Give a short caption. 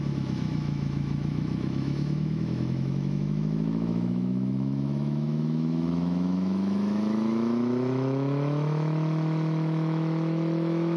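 1987 Saab 900 Turbo's 16-valve turbocharged four-cylinder engine doing a full-load pull on a rolling-road dyno.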